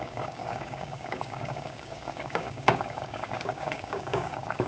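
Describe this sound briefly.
A pot of pork humba broth bubbling at a simmer while a wooden spatula stirs through the meat and liquid, with a few light knocks against the stainless steel pot.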